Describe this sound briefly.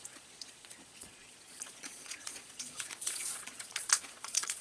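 Close-up chewing and biting, with many small sharp mouth clicks scattered irregularly throughout.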